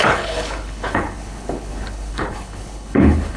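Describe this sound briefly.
Long hand plane taking strokes along a thin ramin strip, each stroke a rasping hiss of the shaving coming off; the slightly interlocked grain doesn't always sound the greatest under the plane.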